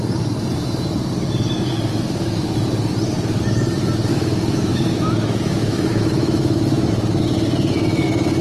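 A motor vehicle engine running steadily, growing louder in the last few seconds as it draws nearer.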